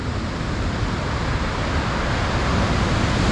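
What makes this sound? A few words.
ocean waves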